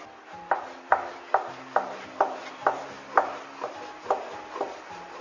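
Wooden rolling pin rolling out dumpling wrappers on a floured wooden board, knocking on the board in an even rhythm about twice a second.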